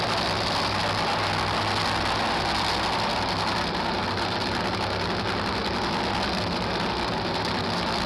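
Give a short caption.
Two nitro Funny Cars' supercharged nitromethane V8 engines idling at the starting line. They make a very loud, steady rumble that holds unchanged throughout.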